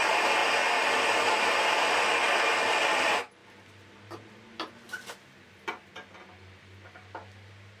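Propane torch burning with a steady loud rush into a fire-brick forge while it heats a steel knife blade. It cuts off suddenly about three and a half seconds in. After that come a handful of light clicks and knocks as the hot blade and locking pliers are handled.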